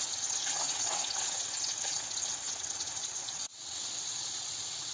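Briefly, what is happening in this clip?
Potato cubes frying in hot mustard oil in an aluminium kadai, a steady sizzle.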